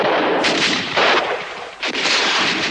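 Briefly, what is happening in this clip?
Sustained battle gunfire: overlapping bursts from automatic weapons mixed with single shots, broken by a few short lulls.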